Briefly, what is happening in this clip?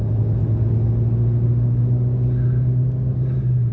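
Skoda Octavia RS engine and tyre noise heard from inside the cabin at speed on a track.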